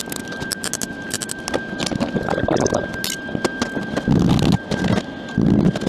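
Short clusters of crackling clicks from tack welding a thin sheet-metal patch, with rustling and clinks from gloved hands handling the locking-pliers clamp; the loudest rustle comes a little past the middle.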